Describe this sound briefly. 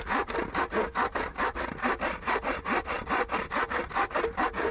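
Hand frame saw cutting across a log with fast, even back-and-forth strokes.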